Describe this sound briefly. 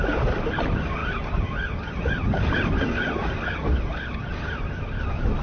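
Spinning fishing reel being cranked steadily to retrieve a small hooked fish.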